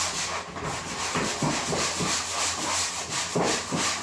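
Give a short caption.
Hand sanding of dried drywall joint compound on a wall.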